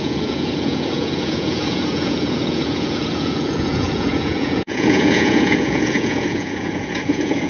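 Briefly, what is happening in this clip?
Kubota DC-95 rice combine harvester's diesel engine running steadily under load, with the clatter of its tracks and cutting mechanism.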